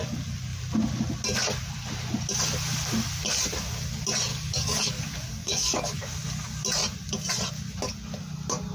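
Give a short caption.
Metal spatula stirring and scraping vegetables around a metal karai, mixing in cumin paste.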